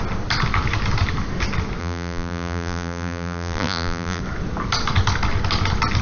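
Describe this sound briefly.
Typing on a laptop keyboard: irregular runs of light key clicks.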